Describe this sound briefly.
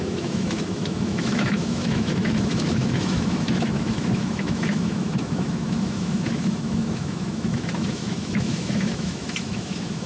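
Car cabin noise from a slow drive.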